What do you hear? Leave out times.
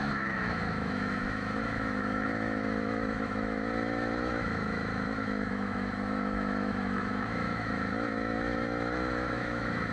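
Honda CRF dirt bike engine running on the move, its revs rising and falling again and again with the throttle, heard close up from a camera on the bike.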